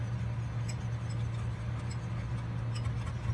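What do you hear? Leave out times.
Steady low machine hum, with a few light clicks and taps of a wire whisk against a ceramic bowl as a flour, chilli powder and water batter is whisked.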